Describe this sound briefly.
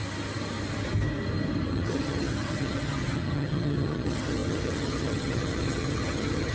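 Carpet extraction machine's vacuum motors running steadily with a thin high whine, as the cleaning wand is drawn across wet carpet.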